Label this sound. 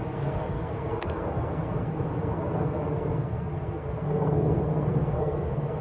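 traffic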